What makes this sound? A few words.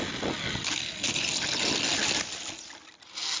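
RC plane motor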